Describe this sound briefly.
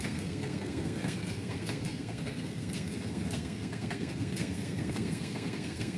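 Pakistan Railways passenger coaches of the Karakoram Express rolling past fairly slowly: a steady rumble of wheels on rail with repeated clicks as the wheels cross the rail joints.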